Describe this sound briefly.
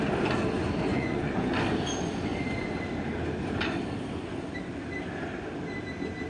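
Small steam tank locomotive rolling slowly away along the track, its rumble fading steadily, with brief high-pitched squeals from the wheels and a few sharp clanks.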